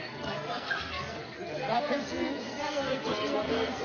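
Speech only: indistinct background chatter of voices, with no other clear sound.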